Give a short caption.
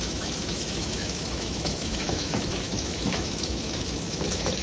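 Grilled cheese sandwiches frying in a skillet with a steady sizzle, with a few light clicks of a spatula and fork against the pan.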